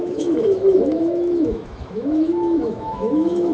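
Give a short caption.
Pigeons in a loft cooing continuously, many low coos overlapping and rising and falling in pitch.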